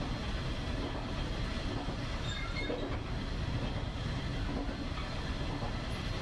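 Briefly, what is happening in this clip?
Taiwan Railways EMU300 electric multiple unit running at speed, heard from its vestibule: a steady loud rumble of wheels and running gear, with wheels clattering over rail joints.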